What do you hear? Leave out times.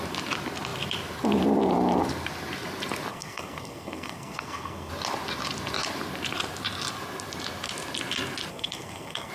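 Tabby kitten chewing and crunching a mouse it has caught, with many sharp crunches.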